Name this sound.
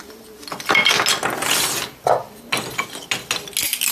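hammer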